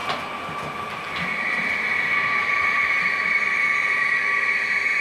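H0-scale Brawa Twindexx Vario double-deck model train running with its sound decoder playing train running sounds: a steady high-pitched whine that grows louder about a second in, with a couple of short clicks early.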